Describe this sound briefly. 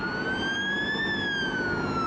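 Emergency vehicle's siren wailing.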